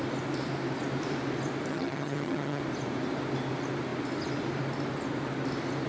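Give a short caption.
Steady low mechanical hum, like an engine running, unchanging throughout, with a few faint high chirps over it.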